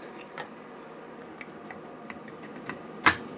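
Small plastic clicks and taps from the housing halves of an AEG BS 12 C2 cordless drill being fitted together over the motor, with one sharper, louder knock about three seconds in.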